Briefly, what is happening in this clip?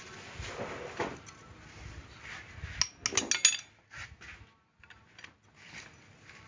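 Steel hand tools clinking and scraping on an engine block as a socket on a long extension bar is worked on the timing-chain damper bolts.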